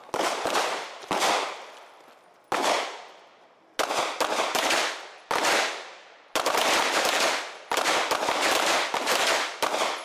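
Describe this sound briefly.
Strings of gunshots, single shots and quick bursts of several, each crack ringing off with a short echo.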